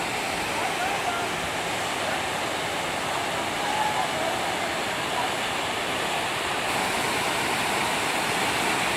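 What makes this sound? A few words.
waterfall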